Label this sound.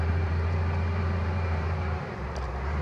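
rumble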